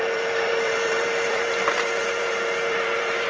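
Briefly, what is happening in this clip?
MacAllister MEWVP30L 1400 W wet-and-dry vacuum cleaner spinning up to full speed.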